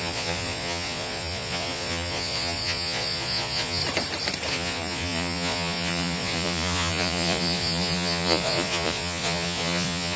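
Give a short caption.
Night insect chorus.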